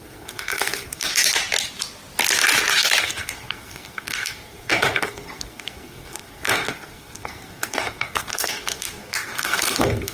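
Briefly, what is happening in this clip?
Plastic wrapper of a Parle Hide & Seek biscuit pack crinkling in the hands in repeated bursts with short pauses, and tearing as it is opened.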